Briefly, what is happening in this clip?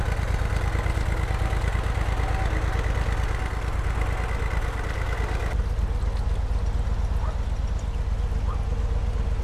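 Steady low rumble of a narrowboat's diesel engine running.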